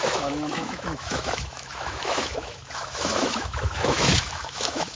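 Legs wading through shallow water over a muddy bottom: irregular swishing and splashing steps, one after another.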